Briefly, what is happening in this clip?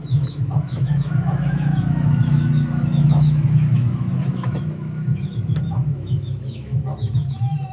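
Poultry clucking.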